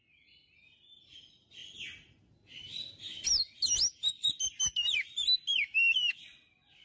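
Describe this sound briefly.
Oriental magpie-robin (kacer) singing in four loud bursts of rapid, sharp whistled notes, with short quieter pauses between.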